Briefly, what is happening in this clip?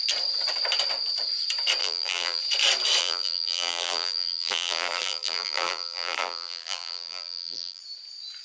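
Front casing panel of an old air-conditioner outdoor unit being worked loose and pulled off, scraping and rattling in a quick run of short bursts.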